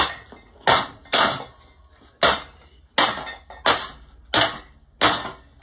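Eight sharp hammer blows on the motor housing of an HPM ceiling fan, with a longer gap about two seconds in.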